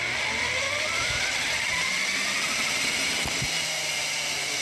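An electric chainsaw's motor drives the raised rear wheel of a homemade e-bike through a chain, with a whine that rises in pitch over the first two seconds as it speeds up, then runs steady.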